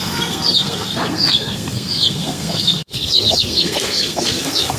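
Chickens calling: a run of short, high, falling notes about every two-thirds of a second, with a brief break about three seconds in, after which the notes come quicker.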